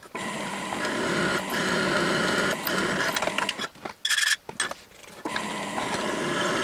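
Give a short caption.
Bench drill press running and drilling pilot holes, its motor running with a steady hum.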